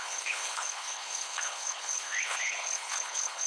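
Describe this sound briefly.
Crickets chirping in a steady, fast-pulsing trill, with scattered short bird chirps and a few sharp clicks over it.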